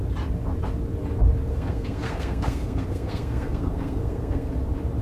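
Kitchen handling noises from things being moved about on a work counter: one dull thump about a second in, then a run of light clicks and taps, over a steady low hum.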